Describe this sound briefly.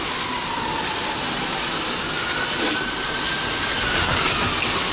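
Mutton sizzling on a hot charcoal grill, with a steady hiss of steam and smoke as the cook's mix is added over the meat.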